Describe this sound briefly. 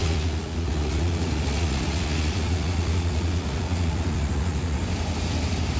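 Combine harvester and tractor engines running close together: a loud, steady machine drone with a strong low hum.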